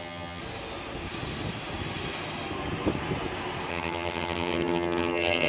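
Class 323 electric multiple unit approaching and running into the platform, growing steadily louder, with a single click about halfway through. Near the end, as it passes close by, several steady high tones come in.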